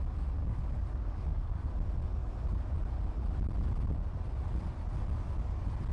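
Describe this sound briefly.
Steady low rumble of a car driving at highway speed: road and wind noise.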